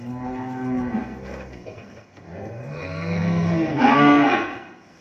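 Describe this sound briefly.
Cattle mooing in a series of calls.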